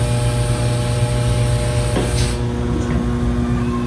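Steady machine hum with several fixed tones under a hiss, and a single click about two seconds in.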